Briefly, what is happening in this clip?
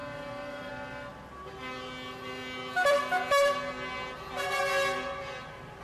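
Horns of parade tractors and other vehicles honking: held steady horn tones.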